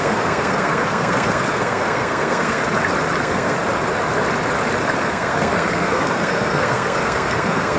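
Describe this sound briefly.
Fast, rocky mountain river rushing steadily through rapids around boulders.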